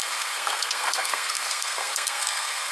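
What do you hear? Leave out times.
Irregular light clicks and ticks of a pry tool working the windshield washer line's plastic clips loose from the underside of a Ford F-250 Super Duty hood.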